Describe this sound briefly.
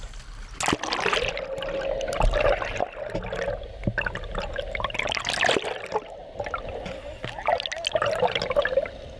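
Water sloshing and gurgling around an action camera held underwater, heard muffled through its housing.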